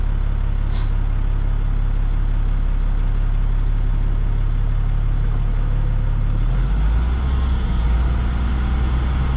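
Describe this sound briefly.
Box truck engine heard from inside the cab, idling steadily.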